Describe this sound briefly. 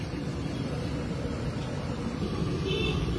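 Steady rumble of road traffic mixed with the hiss of banana slices frying in a wide pan of hot oil.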